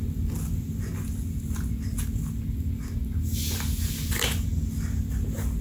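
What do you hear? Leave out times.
Corrugated cardboard cat scratcher scratching and crackling as a kitten paws, rubs and chews at it.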